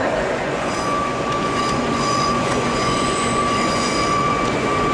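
Southern Class 377 Electrostar electric multiple unit rolling slowly into a curved platform. A thin, steady, high squeal from the wheels on the curve sets in about a second in.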